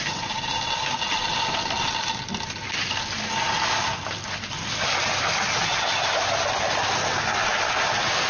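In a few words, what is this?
beads pouring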